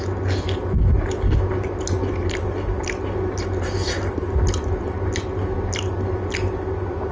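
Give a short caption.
Panipuri being bitten and chewed close to the microphone: crisp puri shells cracking in many quick, irregular crunches with wet chewing, over a steady low hum.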